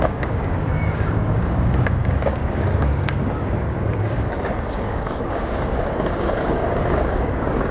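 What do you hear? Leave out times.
Outdoor city ambience.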